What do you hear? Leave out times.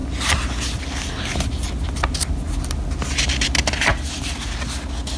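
Pages of a picture book being handled and turned.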